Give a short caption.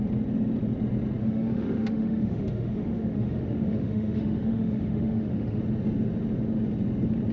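Bobcat E42 mini excavator's diesel engine running steadily under work, a constant drone heard from inside the cab, with a couple of brief clicks.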